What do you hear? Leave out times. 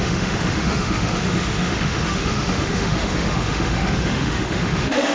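Steam traction engines running at a show, with a steady mix of machinery noise and background crowd chatter.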